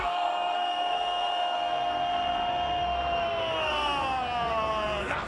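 A Spanish-language TV football commentator's drawn-out shout at a goal, held on one note for about three seconds and then falling in pitch, over a stadium crowd cheering.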